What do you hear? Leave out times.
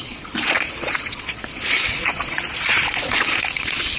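Hands rummaging through grass and leafy weeds and digging into wet mud.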